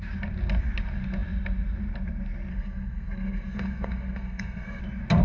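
Ice hockey play close to the goal: skates scraping and sticks and puck clicking on the ice over a steady rink rumble, then a sudden loud crack near the end as the puck or a stick hits at the net.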